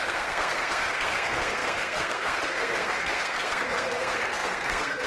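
Audience applauding: dense, steady clapping, with a voice or two calling out near the end.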